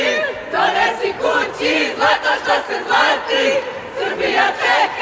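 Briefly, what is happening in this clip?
A group of young women's voices chanting together in a celebration huddle, loud and rhythmic, with shouted rises.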